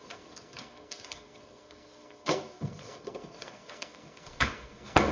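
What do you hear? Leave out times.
A few separate knocks and bumps at a closet door being handled.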